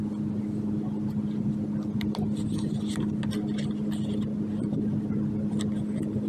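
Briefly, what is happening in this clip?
Paper pages and a card of a handmade journal being handled, giving soft rustles and light ticks and taps, over a steady low hum.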